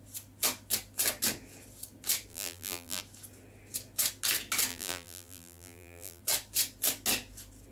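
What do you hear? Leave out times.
A deck of oracle cards being hand-shuffled.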